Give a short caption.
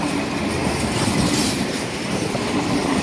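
Freight train's tank-container and flat wagons rolling past close by, wheels clattering over the rails.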